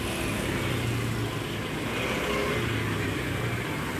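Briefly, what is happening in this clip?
Steady road traffic, mostly motorbikes passing along the street, with engines rising and fading as they go by.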